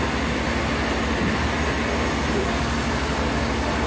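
Steady drone of industrial machinery, a constant rumble with a low hum that does not change.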